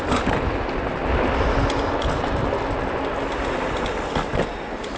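Varla Pegasus electric scooter riding fast on a paved path: a steady rumble of tyres and rushing air, broken by a few sharp knocks and rattles.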